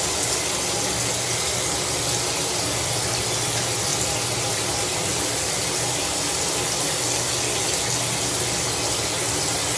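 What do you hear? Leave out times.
Water running steadily from a bathroom tap.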